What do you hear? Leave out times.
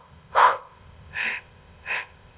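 A woman breathing hard and sharply while doing Pilates side kicks.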